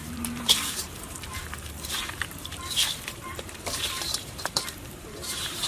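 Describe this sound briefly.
Hands squishing and rubbing a crumbly spice and coconut mixture into whole raw quail in a wok: irregular wet, crackly mixing strokes with a few sharper clicks.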